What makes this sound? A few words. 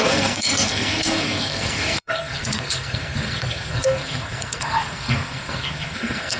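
tools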